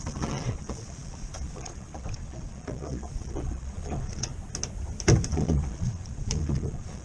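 Wind and sea noise aboard a small fishing boat, a steady low rumble, with scattered knocks and clatters of gear on deck; the loudest knocks come about five seconds in.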